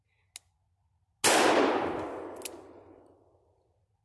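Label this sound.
revolver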